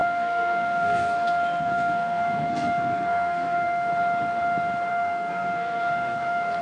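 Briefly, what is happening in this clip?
Railway level-crossing warning alarm sounding one steady, unbroken tone as a train passes. Under it, the passing coaches' wheels rumble.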